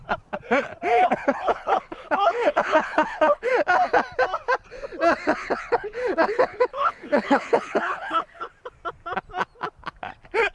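People laughing hard, in quick high-pitched peals of laughter.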